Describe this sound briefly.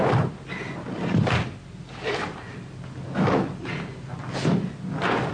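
Karate gi snapping and bare feet stamping and sliding on a wooden floor during a Goju-ryu kata's strikes and stances: a dozen or more sharp snaps and thumps at an irregular pace.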